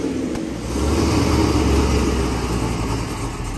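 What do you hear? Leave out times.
Cammed V8 of a GMC Sierra with a BTR stage 4 camshaft, running through a Corsa Extreme equal-length exhaust with no resonators.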